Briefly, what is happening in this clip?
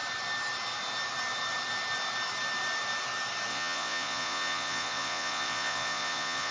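Handheld hair dryer running steadily with a whine, drying a dog's coat after a bath.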